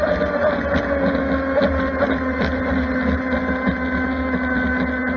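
Brushless electric motor of a Pro Boat Blackjack 42 RC catamaran whining steadily as it runs at speed, its pitch dipping slightly early on, with wind rushing over the onboard microphone.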